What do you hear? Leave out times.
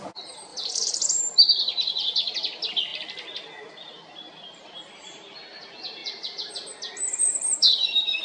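European robin singing.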